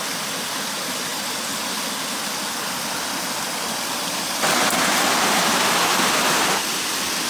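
Steady rush of river water pouring over a low concrete weir. About four and a half seconds in, a louder, closer rush of water cuts in abruptly, lasts about two seconds, and cuts off just as suddenly.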